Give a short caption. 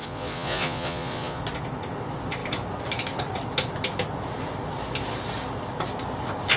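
Socket wrench on an extension working the casing bolts of a gearbox: scattered metallic clicks and clinks.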